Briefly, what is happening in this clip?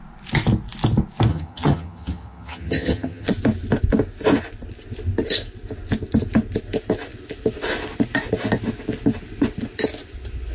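Metal fork mashing ripe avocado in a glass bowl: irregular clinks and taps of the fork against the glass.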